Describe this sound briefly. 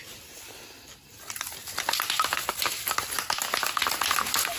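Rust-Oleum undercoating aerosol can being shaken to mix it before spraying: the mixing ball rattles inside in a fast run of sharp clicks.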